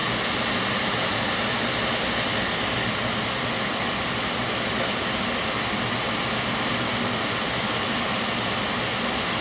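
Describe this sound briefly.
Quick 861DW hot air rework station blowing a steady hiss of hot air, reflowing a replacement chip onto a MacBook logic board.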